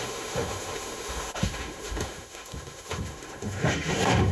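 Minced-meat and vegetable sauce simmering in a frying pan with faint, scattered little pops as it settles after the heat is switched off, then a loud clunk of the pan against the gas hob about four seconds in.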